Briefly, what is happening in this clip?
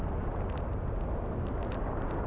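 Strong wind buffeting the microphone in a rainstorm, a steady low rumble, with scattered sharp ticks of raindrops striking the microphone.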